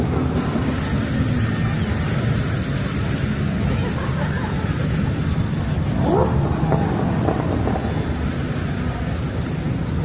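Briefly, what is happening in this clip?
Steady wind on the microphone over the wash of surf.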